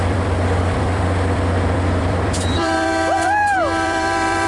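Diesel commuter locomotive rumbling at the platform, then about three seconds in a train horn sounds, a steady chord of several notes held to the end. A person's shouted 'woo' rises and falls over the horn.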